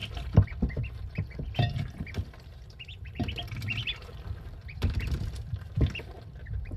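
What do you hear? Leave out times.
Ducklings about eleven days old peeping in short runs of high, repeated calls, with soft low knocks among them.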